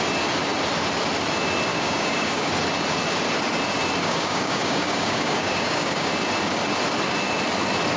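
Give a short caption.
Chicken feet peeling machine running: a stainless-steel rotating drum and spiral trough with water flowing, making a loud, steady rushing noise with a thin high whine.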